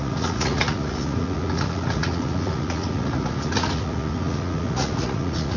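Scattered light clicks and taps of hand tools and small parts being picked up and handled on a workbench, over a steady low hum.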